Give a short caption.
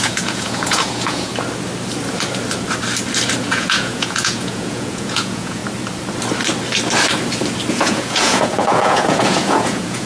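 Liquid bubbling in a glass vessel: irregular soft pops and crackles, with a few sharper clicks.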